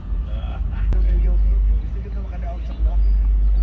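Heavy, gusting wind rumble on the microphone, with faint distant voices and a single sharp knock about a second in.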